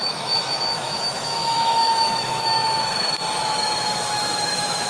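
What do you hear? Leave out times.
Twin electric ducted fans of a radio-controlled Freewing Su-35 model jet in flight: a steady high whine over a hiss.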